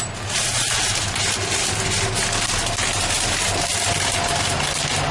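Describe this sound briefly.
Thin plastic bag crinkling and rustling in the hands as a packet of food is handled, a dense run of short crackles.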